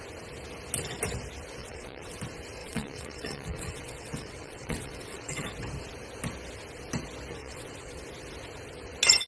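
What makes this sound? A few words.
wrench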